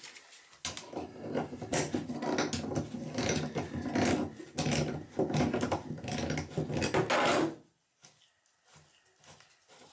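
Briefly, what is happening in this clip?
Metal tub drain being unscrewed with a wrench on a drain-removal tool.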